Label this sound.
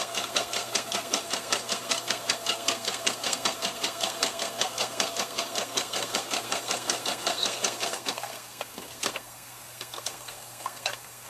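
sewing machine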